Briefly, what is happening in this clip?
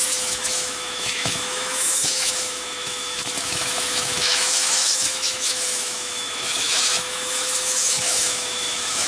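Vacuum cleaner running steadily with a constant motor whine, its hose and crevice tool sucking up loose grit and chips, which crunch and rattle in irregular bursts.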